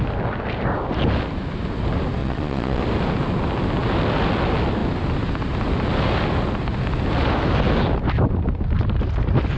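Wind rushing over a body-mounted camera's microphone as a skydiver flies under an open parachute, steady and gusty.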